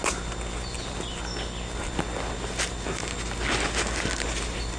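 Footsteps crunching and rustling through dry leaf litter on a forest floor, with a single sharp click about a third of half a second in.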